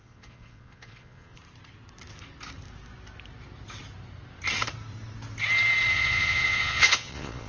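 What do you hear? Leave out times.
Metallic clicks and clacks from a hand tool working the valve springs of an aluminium cylinder head during reassembly.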